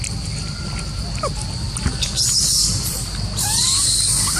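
Outdoor park ambience: a steady high insect drone with a few bird chirps, and two short, louder hissing bursts in the second half.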